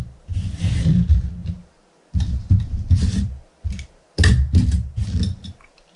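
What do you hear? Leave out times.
Handling noise from a fishing reel's metal side plate being worked by hand: small clicks and low knocks in irregular clusters, as its screws and chrome ring are taken off.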